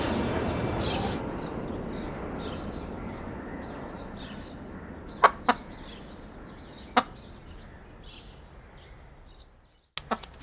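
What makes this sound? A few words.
rooster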